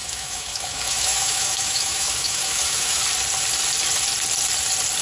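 Chopped onion and shallot sizzling in hot olive oil in a large metal pot, with a steady hiss and fine crackles as a spatula stirs them. The sizzle gets louder about a second in.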